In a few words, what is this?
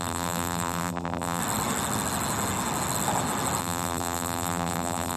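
bird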